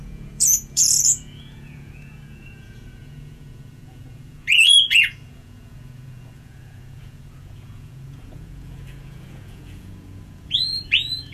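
Orange-headed thrush singing in short phrases: high chirps at the start, one loud slurred note about four and a half seconds in, and a fast run of about a dozen repeated notes near the end.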